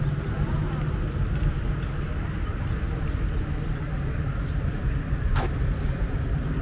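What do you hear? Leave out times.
Steady low road-traffic rumble.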